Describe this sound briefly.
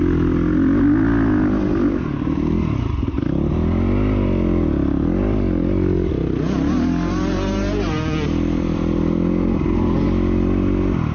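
Enduro motorcycle engine running under load on an off-road course, its pitch rising and falling again and again with the throttle and gear changes.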